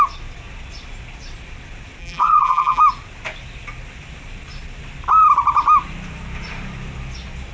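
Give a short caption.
Zebra dove (perkutut) cooing.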